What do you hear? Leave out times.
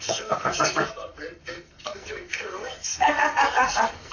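Khaki Campbell duck quacking in a quick run of calls, mixed with human voices and laughter.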